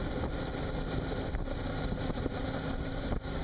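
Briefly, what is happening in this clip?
Suzuki V-Strom motorcycle engine running steadily while riding along a road, under a constant rush of wind and road noise.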